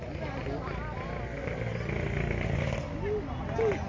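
Voices of players and spectators calling out around a grass football pitch, with two short shouts near the end, the second the loudest moment, over a steady low rumble.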